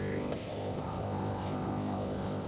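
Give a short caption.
Husqvarna LC347VLI battery lawn mower running at steady speed while cutting grass, its electric motor and blade giving a steady hum.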